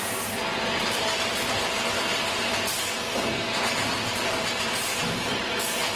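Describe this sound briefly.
Grey Series 2000 reversing belt sawbench running and sawing a log: a loud, steady, dense machine noise of the saw cutting, with a faint steady whine through it.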